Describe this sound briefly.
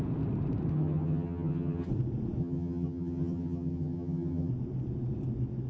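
Steady, loud, low rushing drone inside a jet airliner's cabin in cruise flight: engine and airflow noise heard from a window seat.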